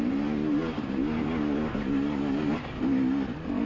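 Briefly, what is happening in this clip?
Enduro dirt bike engine labouring up a loose, rocky climb, the throttle constantly opening and closing so the revs rise and fall.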